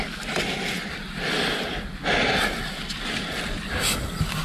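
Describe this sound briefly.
Wind rumbling on the action-camera microphone, with scattered sharp knocks of plywood ramp boards and legs being handled during assembly.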